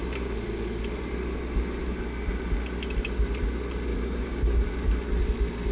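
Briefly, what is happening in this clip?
Bobcat 418 mini excavator's engine running steadily as the machine drives along a dirt trail, with scattered clicks and knocks.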